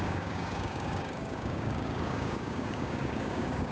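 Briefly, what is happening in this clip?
Road traffic running past steadily, with the engines of passing vehicles swelling and fading.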